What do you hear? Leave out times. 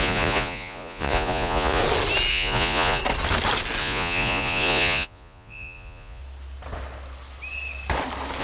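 Downhill mountain bikes tearing over rough dirt and rock: tyres crunching and skidding.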